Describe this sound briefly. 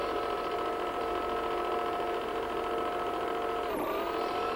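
Home-movie film projector running with a steady mechanical whirr and hum.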